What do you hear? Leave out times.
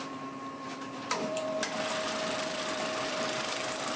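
Bag-closing sewing machine stitching shut the top of a filled rice bag.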